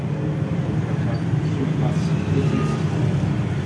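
Steady low motor rumble, with faint murmured voices in the background.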